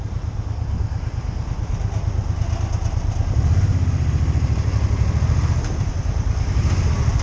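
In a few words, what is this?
motorcycle engine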